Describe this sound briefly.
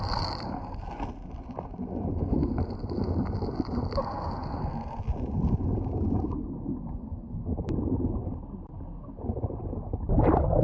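Underwater gurgling and rushing from a geoduck diver's air bubbles and the water-jet stinger used to dig geoducks out of the sand.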